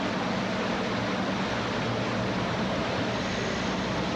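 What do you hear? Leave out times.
Boat under way: a steady engine drone mixed with the even rush of water.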